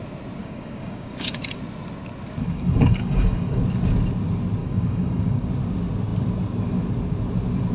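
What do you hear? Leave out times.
Inside a car cabin.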